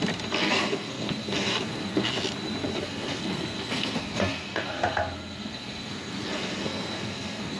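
Ratchet wrench backing out a rusted 10 mm heat-shield bolt, with irregular clicks and squeaking metal-on-metal scrapes as the seized thread turns.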